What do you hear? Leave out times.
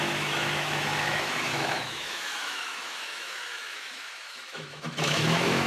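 Corded Ryobi jigsaw cutting through plywood: the motor runs hard with the blade chattering through the wood.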